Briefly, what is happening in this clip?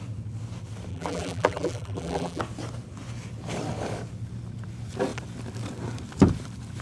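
Irregular scrapes, rubs and knocks as rope and a plate anchor are handled against a plastic kayak hull.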